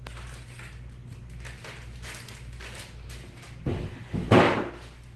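Light handling noises of supplies on a table over a steady low hum, then a louder rustling, crunching clatter about three and a half seconds in.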